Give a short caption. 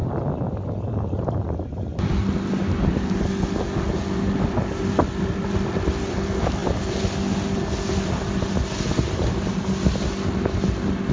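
Bass boat's outboard motor running at speed with a steady engine note, under wind rushing over the microphone and water hissing off the hull.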